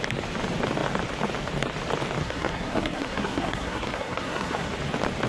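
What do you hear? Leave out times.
Heavy rain falling on a camping tarp and forest foliage, with many single drops tapping on the tarp.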